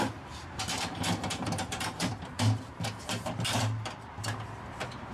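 Steel U.S. Navy ammo can being handled: a string of metal clicks and knocks from the lid and its latch being worked.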